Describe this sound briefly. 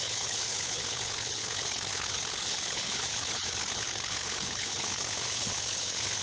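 Portable band sawmill cutting lengthwise through a squared log: a steady, hissing, crackling rasp of the band blade in the wood over a low engine hum.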